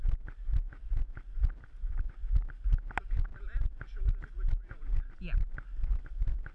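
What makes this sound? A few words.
footsteps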